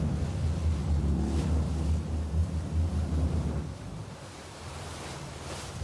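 Wind buffeting the microphone over the rush of sea water around a moving sportfishing boat. The heavy low rumble eases about three and a half seconds in.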